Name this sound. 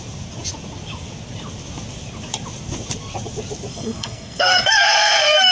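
rooster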